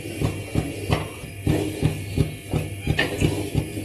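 Wooden spatula stirring milk in a steel kadhai, scraping the pan in a quick steady rhythm of about four strokes a second. It knocks sharply against the metal twice, about a second in and again after three seconds.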